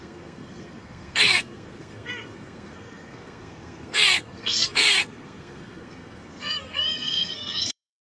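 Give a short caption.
A crow cawing.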